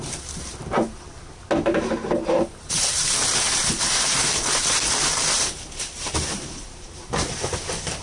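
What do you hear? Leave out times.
Packaging being unpacked by hand: rustling and tearing of boxes and wrapping, with small clicks and knocks as pieces are handled.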